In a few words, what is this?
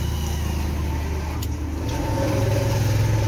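engine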